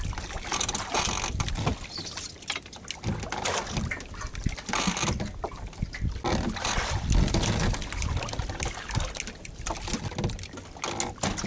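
Wind rumbling unevenly on the microphone over water moving around a small wooden fishing boat, in irregular gusts with a few brief splashy bursts.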